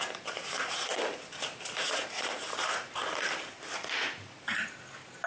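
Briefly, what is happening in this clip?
Handling of a metal nesting wine goblet and its black fabric pouch: fabric rustling and many light clicks and knocks.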